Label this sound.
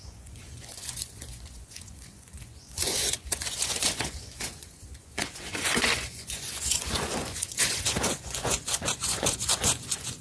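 spade digging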